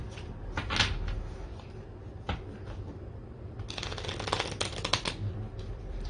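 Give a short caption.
A deck of tarot cards being shuffled by hand.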